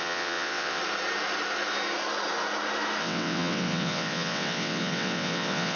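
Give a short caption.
Early plastic-hooded Hoover Junior 1436 upright vacuum cleaner running steadily.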